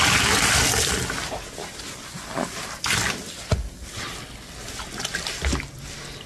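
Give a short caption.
Thick soapy lather of Fabuloso cleaner and dish soap being worked, soapy water trickling and pouring out.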